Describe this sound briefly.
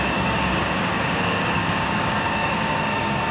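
Isuzu FVZ water tanker truck's diesel engine running steadily while its roof-mounted water cannon sprays, heard as an even rushing noise with a steady high whine over it.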